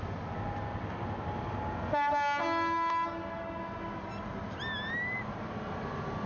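A train's horn sounds once for about a second, stepping from one note to a second partway through, over the steady rumble of the train crossing the viaduct. A short rising bird call follows a couple of seconds later.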